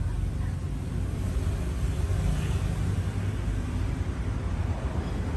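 Steady low background rumble with a faint hiss, unchanging and with no distinct events.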